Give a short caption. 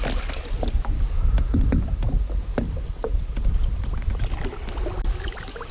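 Water lapping and sloshing against an aluminium fishing boat's hull over a low steady rumble.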